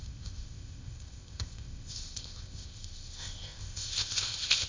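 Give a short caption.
Hands scraping and digging in a wet mud bank while dry grass stems rustle and crackle, as small scattered scratches.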